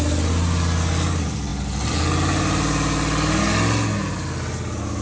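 Rock-crawler buggy's engine revving hard and unevenly as it claws up a steep rock ledge; the pitch dips, climbs again and falls back near the end.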